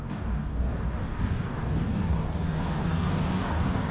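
City traffic: a steady low rumble of vehicles, with an engine hum swelling as something passes about halfway through.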